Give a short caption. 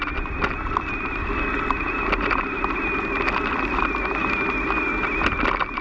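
Bicycle ridden slowly over a rough dirt track, heard from a camera mounted on the bike: a steady rumble with many small rattling knocks from the bumps, and a steady high-pitched whine.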